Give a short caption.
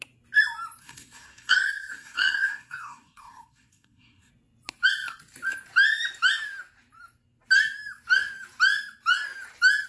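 Young puppies yipping and barking: short, high-pitched yaps in quick runs of several at a time.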